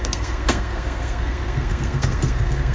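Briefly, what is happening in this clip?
Typing on a computer keyboard: scattered, irregular key clicks over a low steady hum.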